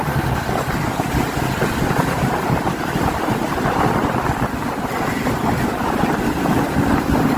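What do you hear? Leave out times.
Motorcycle engine running while riding, with wind rushing over the microphone.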